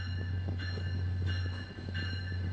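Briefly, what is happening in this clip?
VIA Rail F40PH-3 diesel locomotive arriving slowly at a station with its bell ringing steadily over the engine's deep rumble.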